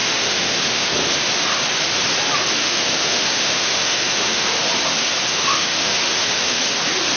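Steady rushing hiss of running water in an aquarium seal pool.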